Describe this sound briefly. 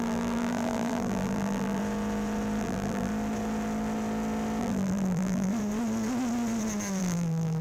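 Formula Renault racing car's engine at high revs, heard loud from onboard. Its pitch climbs slowly along the straights with a few abrupt steps.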